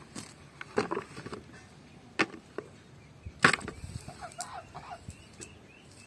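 Scattered sharp knocks and rustles from handling a cast net and freshly caught fish beside a small metal bucket, the loudest knock a little under three and a half seconds in.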